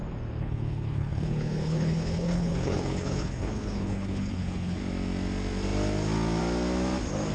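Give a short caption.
Ducati Hypermotard's L-twin engine under way, revving up and easing off again and again, its pitch rising and falling with each pull.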